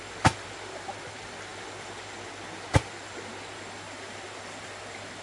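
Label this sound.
bamboo pole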